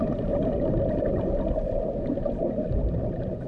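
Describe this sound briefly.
Muffled underwater-style sound-design ambience, a dull rumble with gurgling, slowly fading away.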